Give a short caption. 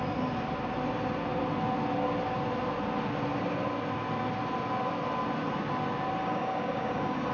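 Soap mixing machine running, its electric motor and gearbox drive giving a loud, steady mechanical hum with several held tones.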